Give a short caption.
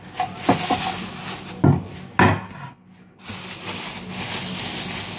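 A wooden cutting board and a kitchen knife are set down on a stone counter: a few separate knocks and clatters.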